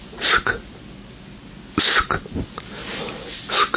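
Whispered 'sk-sk' mouth sounds, made close to a binaural microphone: three breathy hisses, each cut off by a sharp click of the tongue.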